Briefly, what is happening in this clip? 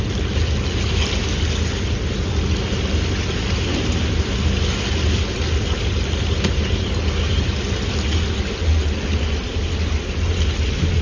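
Sea Ray Sundancer's MerCruiser 7.4 inboard V8 running at slow cruising speed, a steady low rumble, with water washing and trickling along the hull.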